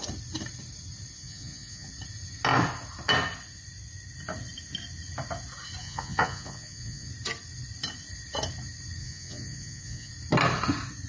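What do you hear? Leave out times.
Sharp clinks and knocks of dishes and cookware.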